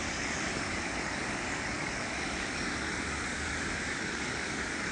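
Water pouring over a river weir: a steady, even rush of falling water.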